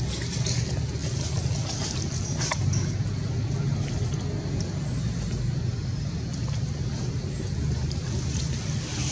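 Steady low rumble with a fainter hiss over it and one faint click about two and a half seconds in.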